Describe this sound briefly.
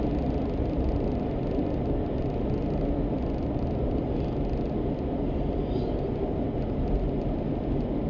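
A car's engine and tyres on the road, heard from inside the cabin as a steady low rumble with an engine drone.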